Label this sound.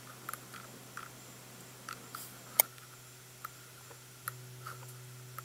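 computer keyboard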